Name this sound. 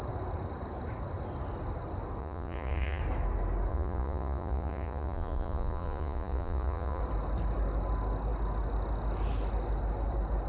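freight train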